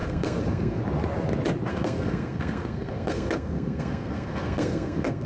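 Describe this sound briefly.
A 100-shot consumer firework cake (GLK Freedom Forever) going off.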